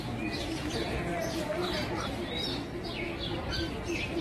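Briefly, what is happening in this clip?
Aviary birds calling.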